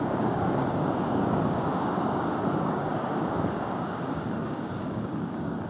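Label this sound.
ocean waves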